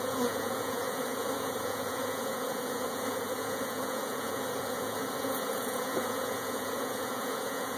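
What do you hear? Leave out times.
Honey bees from a cut-out colony buzzing around an open hive in a steady low hum, with a few faint knocks as comb and frames are handled.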